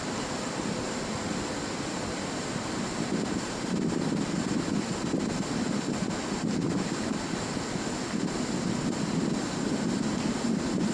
Sankey Valley Park, Old Hall. - Wind Underneath A Viaduct At 5am
The Wind underneath the Liverpool - Manchester train line viaduct in Sankey Valley Park, Old Hall, Warrington.
Great Sankey, Warrington, UK, October 2009